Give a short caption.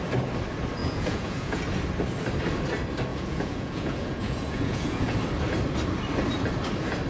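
Cars of a mixed freight train (tank cars, covered hoppers, autoracks) rolling steadily past close by: continuous rumble and clatter of steel wheels on the rails.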